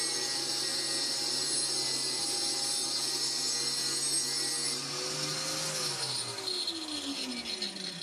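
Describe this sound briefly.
Electric motor with a cutting disc, on a homemade lathe copying attachment, running steadily as it cuts a spiral flute into a beech blank.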